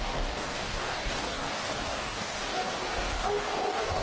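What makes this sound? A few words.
river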